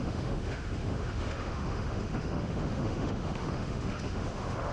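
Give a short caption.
Mountain bike descending an enduro trail: wind rushing over the microphone along with the rattle of the bike over rough ground.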